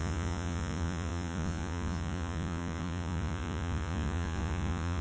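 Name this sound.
bus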